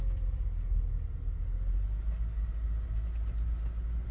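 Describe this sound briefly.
Heavy 3.2-tonne camper van's engine droning low in first gear, heard from inside the cab, holding the vehicle back on a steep mountain-pass descent, with road rumble underneath.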